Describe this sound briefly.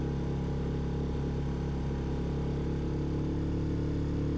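Suzuki outboard motor running steadily while driving the boat.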